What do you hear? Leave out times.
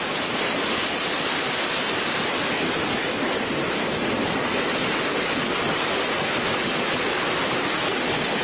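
Passenger train running steadily across a rail bridge: a continuous rumble and rush of wheels on the rails, heard from an open door at the side of the coach.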